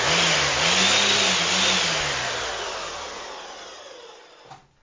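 Mains-powered electric string trimmer with a homemade head of welded nuts clamping thick nylon line, run unloaded: the motor and whirling line start abruptly and run loud for about two seconds, then wind down gradually and fade out over about three seconds.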